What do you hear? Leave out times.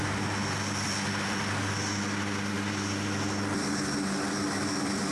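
F-35B Lightning II jet engine running on the ground: a steady rush of noise with a high-pitched turbine whine over a low hum.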